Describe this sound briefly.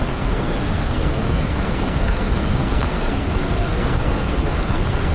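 Crickets trilling steadily in one continuous high-pitched chorus, with a few faint scattered ticks.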